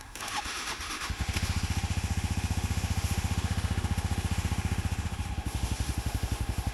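Honda Super Cub's single-cylinder four-stroke engine catching about a second in, then idling with a steady, rapid low pulse.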